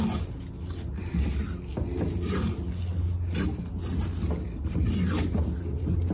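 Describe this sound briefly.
Cloth tape being pulled off its roll in irregular rasping strips and wound tightly around a curved tube, with a few sharp knocks as the tube and roll are handled. A steady low hum runs underneath.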